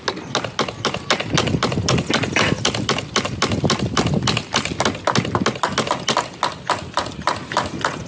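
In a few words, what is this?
hammer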